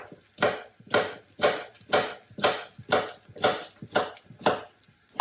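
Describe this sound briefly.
Chef's knife dicing a miniature seedless cucumber on a plastic cutting board.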